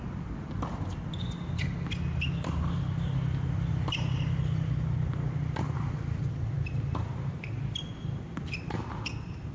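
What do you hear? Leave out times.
Tennis balls hit by racquets and bouncing on a hard court during a baseline rally.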